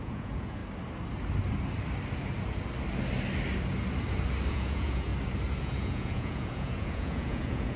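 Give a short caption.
Road traffic on a city street.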